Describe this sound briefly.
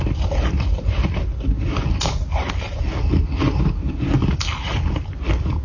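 Close-up biting and chewing of mouthfuls of powdery freezer frost: an irregular run of many short, soft crunches.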